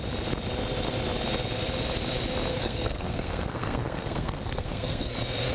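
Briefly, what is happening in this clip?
Drone's motors and propellers running steadily in flight, heard up close from a GoPro hung beneath it, with a steady whine whose pitch shifts a little now and then.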